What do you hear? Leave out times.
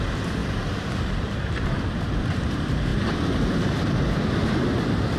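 Heavy ocean surf breaking against boulders and washing up a rocky, pebbly shore, with wind buffeting the microphone.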